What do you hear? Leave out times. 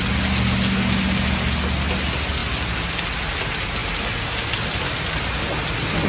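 Heavy hail falling: a steady, dense hiss of hailstones striking the ground and surfaces.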